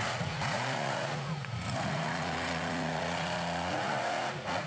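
Monster truck engine revving hard in surges, its pitch climbing, holding and falling again as the throttle is worked, over a dense wash of engine noise.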